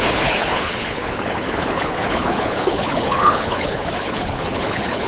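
Steady rush of a waterfall pouring into its pool, with faint voices heard briefly near the start and about three and a half seconds in.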